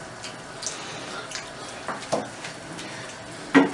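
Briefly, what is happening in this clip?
Diced beef cooking in a nonstick frying pan, giving a faint steady sizzle and bubble.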